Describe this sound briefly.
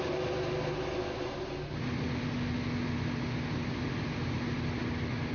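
MAN TGA 19.400 truck's inline-six diesel engine starting up and running, heard from the cab.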